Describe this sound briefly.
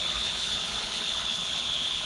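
Syma X500 GPS quadcopter drone in flight: its propellers give a steady high-pitched whine that wavers slightly in pitch.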